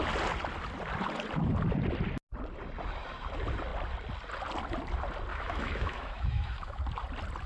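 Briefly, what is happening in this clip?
Wind on the microphone over small lake waves lapping and water sloshing around a wading angler.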